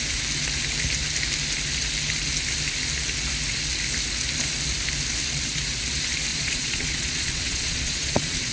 Sound effects > Objects / House appliances
FOODCook-Samsung Galaxy Smartphone Bacon Frying, Looped Nicholas Judy TDC
Bacon frying. Looped.
bacon, frying, loop, Phone-recording